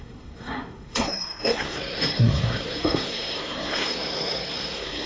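Electric fuel pump of a remote bench fuel system switching on with a click about a second in, then running with a steady high-pitched whine as it pressurises the injector fuel rails. A few light knocks sound over it.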